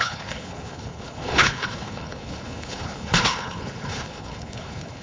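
Three hard smashing blows on a wooden birdhouse, about a second and a half apart, the last with a short clinking ring.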